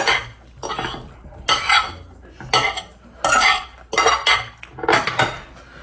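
Cutlery scraping and clinking against a dish of poutine while it is being eaten, in a series of short sharp clinks and scrapes about one or two a second.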